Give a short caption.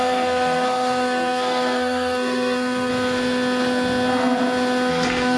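Steady mechanical hum of several even tones from the livestock truck, whose electric ventilation fans are running, with a few brief knocks.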